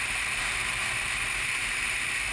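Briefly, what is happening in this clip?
Motorcycle cruising at steady highway speed: constant wind rush and engine and road noise, with no revving or gear changes.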